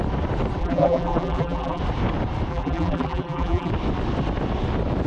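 Wind rushing over the microphone of a moving motorcycle, a steady noise with engine and road noise underneath.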